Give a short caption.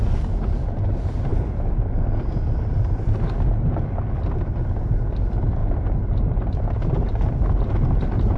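Jeep Wrangler driving on a gravel dirt road, heard from inside the cab: a steady low rumble of engine and tyres on gravel, with scattered light ticks.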